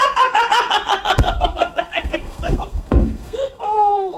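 A woman laughing hard: a long run of rapid 'ha-ha' pulses, falling in pitch, broken by two dull thumps about a second and a half and three seconds in. The laughter dies down near the end.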